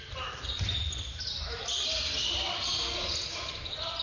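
Basketball being dribbled on a hardwood gym court, with sneakers squeaking during play and faint voices in a large, echoing hall. The squeaks grow louder about halfway through.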